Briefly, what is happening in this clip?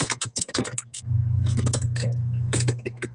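Rapid typing on a computer keyboard, a dense run of clicking keystrokes.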